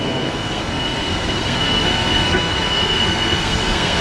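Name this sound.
revolver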